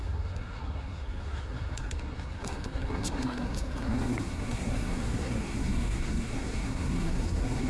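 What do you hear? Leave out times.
Mountain bike rolling over a dirt trail: a steady rumble of tyres and wind on the camera, with knocks and rattles from bumps.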